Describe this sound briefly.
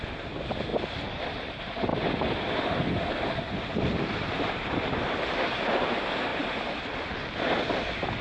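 Steady hiss of edges sliding and scraping over packed snow, with wind on the microphone. There are a few sharper scrapes.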